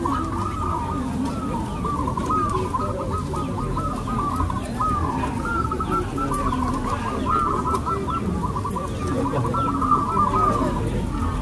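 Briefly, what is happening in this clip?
Chorus of many caged zebra doves (perkutut) cooing at once, their short clipped coos overlapping without a break, over a low background rumble.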